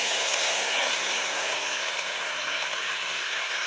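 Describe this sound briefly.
N-gauge model electric train running past on its track, a steady rolling rush with a faint motor whir.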